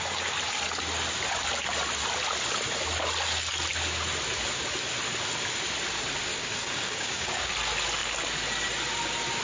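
Shallow stream water flowing and trickling over rocks, with a few brief splashes in the first half.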